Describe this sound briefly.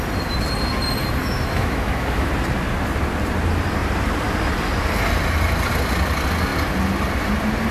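Steady city road traffic: cars passing on a wide street, with an unbroken low engine hum under the noise of tyres and engines.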